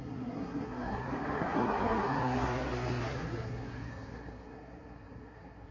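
A car passing by, its engine and tyre noise swelling to a peak about one and a half to two and a half seconds in and then fading away. A few faint bird chirps come near the end.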